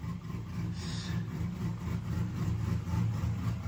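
Pontiac G8's engine idling with a steady low rumble.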